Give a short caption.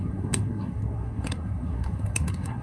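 Small plastic clicks and clacks of miniature toy wheelie bins and a model garbage truck being handled on concrete, scattered irregularly.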